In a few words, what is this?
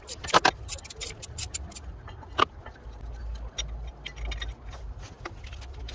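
ratchet wrench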